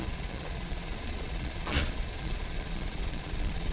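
Handling noise from a roll of kinesiology tape being picked up and turned in the hand, with a faint click and then a soft knock about two seconds in, over a steady low hum.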